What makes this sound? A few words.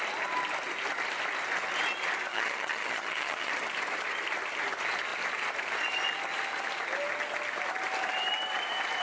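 applause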